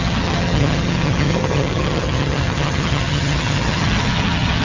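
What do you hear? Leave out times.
Road traffic on a wet road: car tyres hissing on wet asphalt over a low engine hum that rises and falls as vehicles pass.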